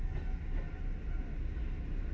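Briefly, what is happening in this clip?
Kotoden 1080-series electric train pulling out of a station and running, heard from inside the front of the car.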